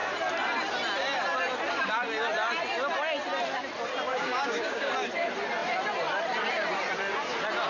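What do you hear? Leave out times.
Crowd chatter: many people talking at once around the listener, a steady babble of voices.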